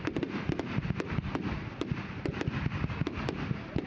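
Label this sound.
fireworks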